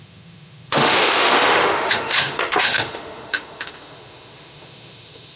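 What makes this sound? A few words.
rifle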